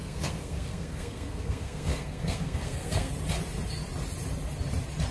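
Indian Railways passenger coaches rolling past, with a steady low rumble and wheels clicking irregularly over rail joints, a few clicks a second.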